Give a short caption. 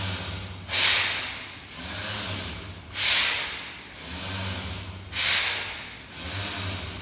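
Forceful pranayama breathing through the nose.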